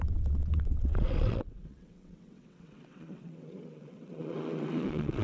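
Wind buffeting the microphone: a heavy low rumble with scattered light ticks that cuts off abruptly about one and a half seconds in. After it comes a quieter muffled rustling noise that builds again near the end.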